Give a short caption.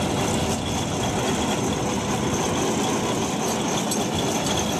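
Engine of a truck-mounted borewell drilling rig running steadily and loudly while the rig works.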